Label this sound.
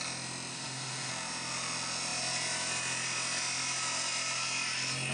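wood lathe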